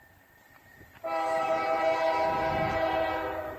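Freight locomotive's air horn sounding one long blast. It comes in suddenly about one and a half seconds in and fades away near the end, over a low rumble.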